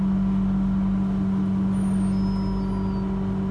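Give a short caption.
Passenger train running, heard from inside the carriage: a steady low drone over a constant rumble.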